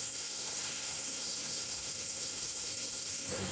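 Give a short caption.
Automatic multi-stage industrial parts-cleaning machine running: a steady loud hiss of spraying and blowing air over a machine hum.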